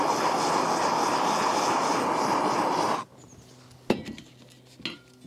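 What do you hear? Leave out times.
Handheld gas torch burning steadily as its flame heats the edge of a drilled hole in a plastic drum.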